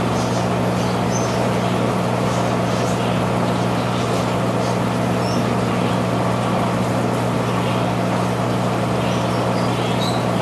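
Steady low electric hum of running aquarium equipment, with faint scattered high ticks from bubbling water in the tank.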